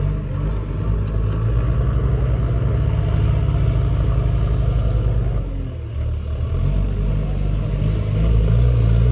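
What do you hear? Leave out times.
JCB 3DX backhoe loader diesel engines working under load, revving up and down as the loader buckets dig and lift mud.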